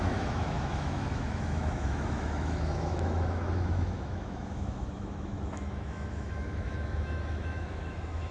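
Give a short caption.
Road traffic and wind noise at a railroad grade crossing.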